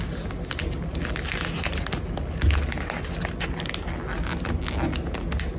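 A sheet of paper rustling and crinkling as it is folded and creased by hand, with many small irregular crackles and a soft thump about two and a half seconds in.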